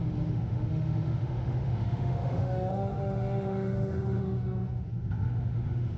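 Mini truck engines running on a dirt track, a steady low rumble; one engine revs with a slowly rising pitch for a couple of seconds mid-way, then drops away.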